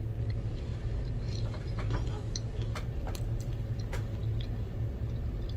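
A person chewing food quietly, with scattered faint wet clicks and ticks from the mouth, over a steady low room hum.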